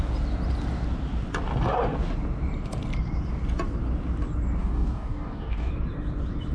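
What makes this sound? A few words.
wind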